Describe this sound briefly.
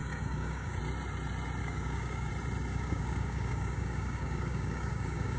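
A small petrol engine running steadily at a constant speed.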